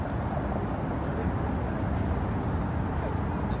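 Steady outdoor background noise, strongest as a low rumble, with faint voices in it; a single spoken "good" comes at the very end.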